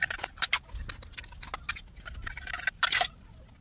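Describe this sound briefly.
Metal spoon clinking and scraping against opened tins of wet cat food and plastic plates as the food is scooped out and portioned: a rapid, irregular run of clicks and taps.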